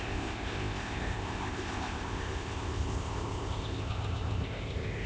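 Toyota Dyna dump truck's diesel engine pulling up a steep incline as it passes close by, a steady low drone.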